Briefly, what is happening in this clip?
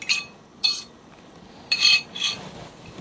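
A fork whisking an egg in a small ceramic bowl.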